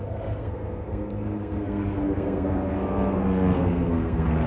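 Engines and propellers of six home-built propeller aircraft flying past together in formation. Their drone grows steadily louder and its pitch sinks slightly in the second half as the formation passes.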